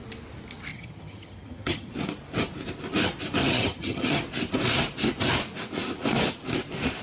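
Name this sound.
cardboard box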